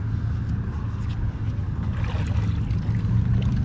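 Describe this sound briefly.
A steady low engine drone, like a motor running on the river.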